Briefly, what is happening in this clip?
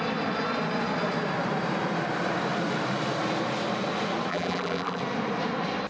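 Boeing 767's twin turbofan engines on landing approach, growing louder as the airliner passes low overhead.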